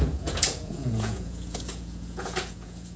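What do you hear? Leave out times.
One-month-old Exotic American Bully puppies scuffling as they wrestle in a wire crate.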